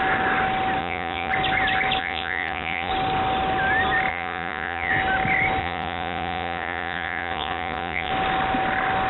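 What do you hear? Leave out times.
Small birds chirping and trilling in scattered bursts, over a steady high-pitched tone that runs without change.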